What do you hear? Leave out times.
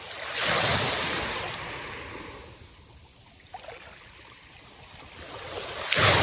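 Sea waves breaking on a shore.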